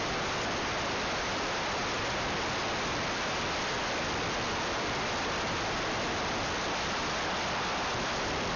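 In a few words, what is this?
wind noise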